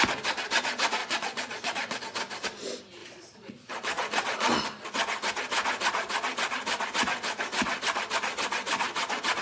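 Horseradish root rasped up and down a metal box grater in quick, even strokes, about five a second, with a pause of about a second around two and a half seconds in.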